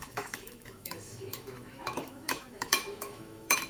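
A spoon stirring a yogurt-and-spice marinade in a bowl, clinking and tapping against the bowl in irregular strokes, a few louder knocks in the second half.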